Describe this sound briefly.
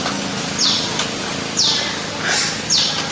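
Outdoor ambience.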